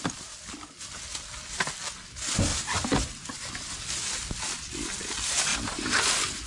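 Plastic bags rustling and crinkling as they are handled, with irregular light knocks and taps. It gets louder about two and a half seconds in and again near the end.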